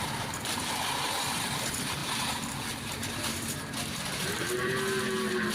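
Raw rice poured from a plastic bag into a plastic basin, with faint rustling and light clicks. About four seconds in comes a single long animal call lasting just over a second, the loudest sound here.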